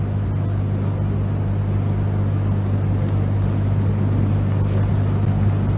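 Steady low electrical hum with a constant hiss, the background noise of a courtroom audio feed.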